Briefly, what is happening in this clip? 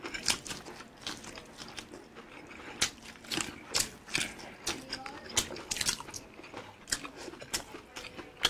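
Close-miked mukbang eating sounds.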